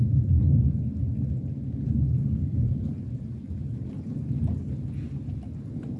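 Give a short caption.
Rolling thunder rumbling low and long, swelling and easing.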